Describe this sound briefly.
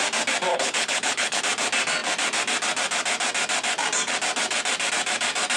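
Spirit box sweeping rapidly through radio stations, played through a small external speaker.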